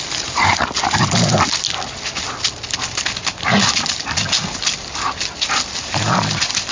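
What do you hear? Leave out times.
Two dogs play-fighting: a few short, low growls over the rustling and crackling of dry leaves and soil under their feet.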